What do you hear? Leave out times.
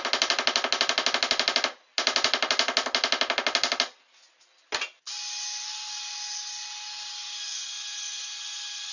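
A hammer rapidly striking a thin metal rod clamped in a steel bench vise, in two spells of quick ringing blows.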